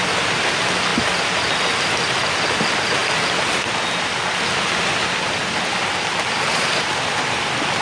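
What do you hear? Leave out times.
Steady rain falling on leaves, with a few sharper drips now and then.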